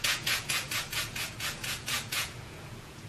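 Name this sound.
spray bottle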